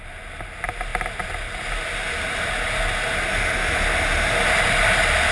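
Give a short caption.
Wind and road noise rushing past the onboard camera of the Ohio State Buckeye Current RW2 electric motorcycle, growing steadily louder as the bike accelerates away. There is no engine note, because the electric drive is nearly silent.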